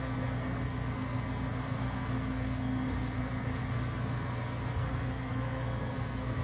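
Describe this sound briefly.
Freightliner SD122 dump truck engine running steadily at raised speed while the dump bed tips up.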